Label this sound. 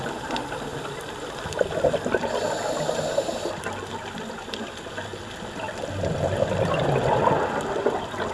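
scuba bubbles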